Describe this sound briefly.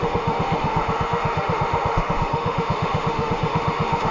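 Engine of a motorized outrigger fishing boat (banca) running at a steady speed with a fast, even beat, along with water rushing past the hull as the boat moves.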